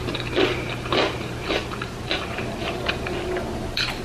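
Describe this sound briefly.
A person chewing a mouthful of toasted sourdough bread with tuna salad and tomato.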